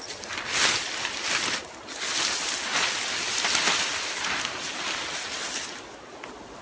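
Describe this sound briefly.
Crunching, rustling handling sounds of a tent being staked out: a few sharp clicks and ticks early on.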